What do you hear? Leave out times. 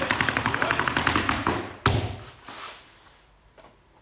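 Percussive dance steps on a wooden stage floor: scattered sharp strikes.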